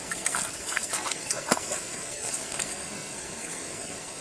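A steady high-pitched drone of night insects, with a flurry of short light clicks and splashes from hands and feet working in shallow river water during the first three seconds.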